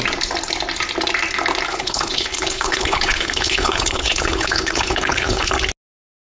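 Liquid pouring and splashing onto a laptop keyboard: a steady watery splatter that stops abruptly about five and a half seconds in.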